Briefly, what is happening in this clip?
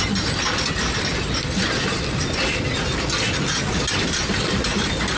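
Manure spreader running: a steady mechanical clatter made of many small clicks and rattles.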